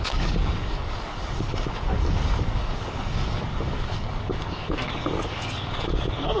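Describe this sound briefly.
Footsteps and small knocks of carried gear as a person walks over grass and patio paving.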